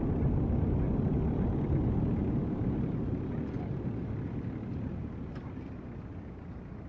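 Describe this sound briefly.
Airplane coming in to land passing overhead.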